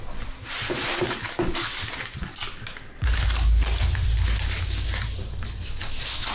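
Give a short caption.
Rustling and crinkling handling noise.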